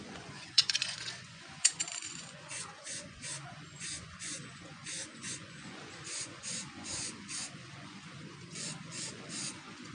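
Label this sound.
spray can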